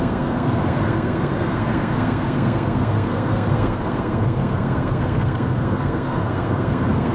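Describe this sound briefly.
Steady low rumble of road and engine noise inside a car cabin cruising on a freeway, with a few faint ticks.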